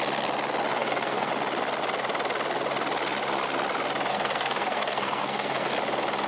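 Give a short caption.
Light single-rotor helicopter descending to land, its rotor and turbine running with a steady droning hum.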